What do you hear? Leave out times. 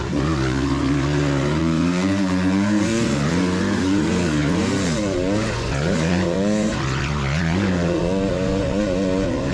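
Enduro dirt bike engine revving up and down over and over as it is ridden through soft sand, heard from the rider's own bike.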